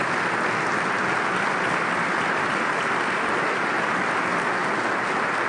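A large audience applauding steadily, a dense even clatter of many hands clapping.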